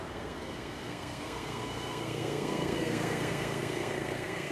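A motor vehicle's engine passing, swelling to a peak about halfway through and fading near the end, over steady outdoor background noise.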